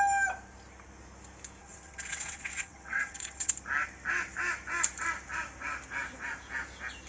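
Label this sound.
rooster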